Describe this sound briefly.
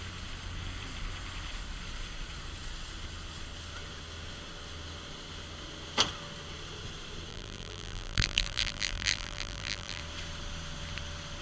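Fishing boat under way: its engine runs with a steady low drone under the rush of the wake and wind on the microphone.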